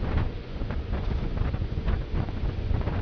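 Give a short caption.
Wind rushing and buffeting over the microphone of a camera mounted on a moving motorcycle, with the motorcycle engine's steady low drone underneath.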